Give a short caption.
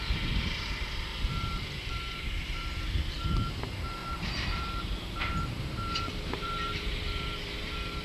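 Reversing alarm of a Sperry Rail Service high-rail truck, one evenly repeated beep as the truck backs up along the track. A low rumble runs underneath it.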